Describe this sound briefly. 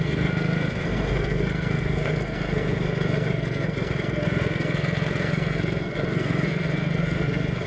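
Quarter midget race car's small single-cylinder engine running steadily at speed on the track, heard from an onboard camera mounted on the car, with a pitch that holds fairly even and rises and falls a little. Wind and tyre noise run underneath.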